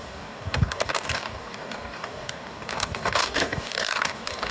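Thin plastic crinkling and clicking as a plastic water bottle and cup are handled, in two bursts: a short one about half a second in and a longer, louder one from about three seconds in.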